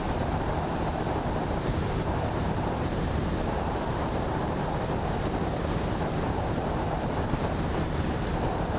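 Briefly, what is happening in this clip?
Aviat Husky A-1C light aircraft in cruise flight: its engine and propeller running steadily under loud wind rush on the microphone, with a thin steady high whine on top.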